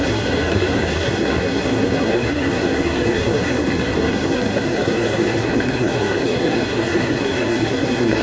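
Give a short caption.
A Norfolk Southern diesel locomotive's engine rumbles as it goes by, and its horn sounds three blasts.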